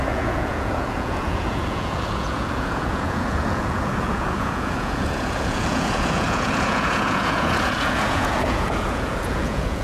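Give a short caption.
Passing road traffic: two vehicles swell up and fade over a steady low rumble.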